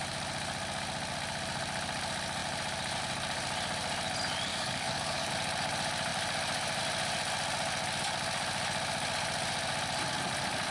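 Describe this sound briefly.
Two-wheel power tiller's single-cylinder diesel engine running steadily under load as it drives the rotary tiller through the soil.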